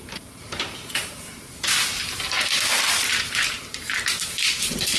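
Crinkling and rustling of plastic or paper being handled, starting about two seconds in, with many small clicks and a low knock near the end.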